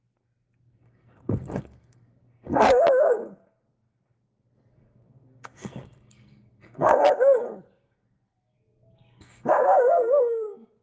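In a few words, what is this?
dog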